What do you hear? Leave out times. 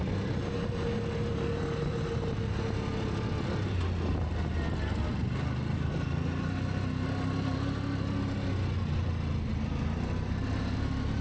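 ATV engine running under way, its pitch rising and falling as the throttle and speed change, with a steady rush of wind and terrain noise.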